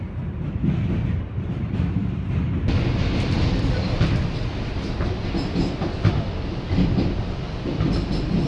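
An R160 New York subway car running along the track, heard from inside the car: a steady rumble with scattered clicks from the wheels on the rails. About two and a half seconds in, the running noise jumps suddenly louder and brighter, and stays that way.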